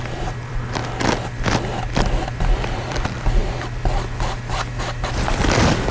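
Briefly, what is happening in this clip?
Small paintbrush scratching and rubbing on canvas in short, irregular strokes as oil paint is worked onto it.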